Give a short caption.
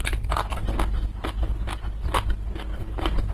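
Close-miked chewing and crunching of rice with sambal and raw vegetables, eaten by hand.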